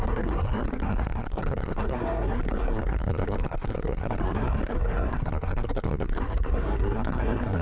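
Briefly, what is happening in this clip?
Motor scooter ridden at steady speed: a loud, unbroken rush of wind on the microphone over the engine's steady hum.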